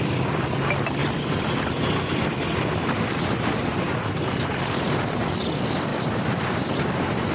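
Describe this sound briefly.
Wind rushing over the microphone of a moving motorcycle, with the motorcycle's engine running steadily underneath.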